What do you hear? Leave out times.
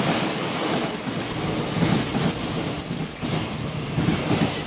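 Container flatcars of a JR Freight container train rolling through a station: a steady rumble and clatter of wheels on rail.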